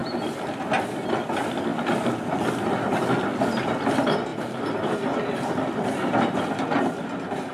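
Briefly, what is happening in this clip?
Steam roller moving off slowly: a busy clattering and ticking of its motion and gearing over the rumble of the iron rolls.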